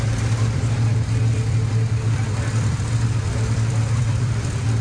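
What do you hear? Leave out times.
Engine of a WWII tracked military vehicle running steadily, a loud, even low drone.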